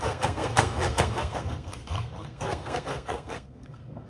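Serrated knives sawing through the tops of raw artichokes on plastic cutting boards: a quick run of short sawing strokes that stops about three and a half seconds in.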